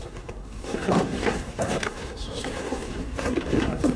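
Irregular clicks, knocks and rustling of interior trim and wiring being handled under a car's dashboard during a strip-out, loudest about a second in.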